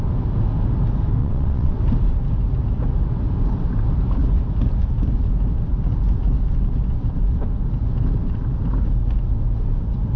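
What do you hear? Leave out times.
Steady low rumble of a car driving on a wet road, heard from inside the cabin, with faint scattered ticks.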